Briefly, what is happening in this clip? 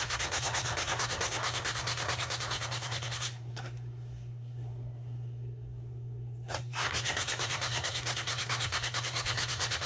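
Pine puzzle pieces rubbed back and forth by hand on a flat sheet of 220-grit sandpaper, a fast scratchy rasping in quick strokes.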